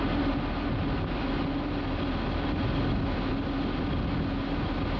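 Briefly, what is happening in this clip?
Lake tour boat under way: its engine runs steadily with a constant hum, over the rush of water churning along the hull.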